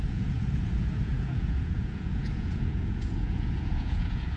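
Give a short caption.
Steady low rumble of city street traffic noise.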